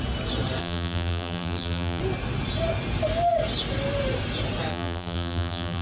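Birds calling outdoors: short, high, falling chirps repeat throughout, with a few lower arching calls between about three and four and a half seconds in, over a steady low background noise.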